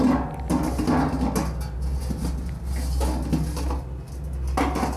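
Stainless steel ladle and plate clinking and knocking against each other and a plastic water bucket in a series of irregular sharp clinks, as a ladleful of water is taken.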